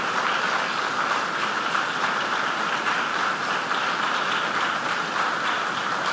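Congregation applauding steadily, a dense, even patter of many hands clapping.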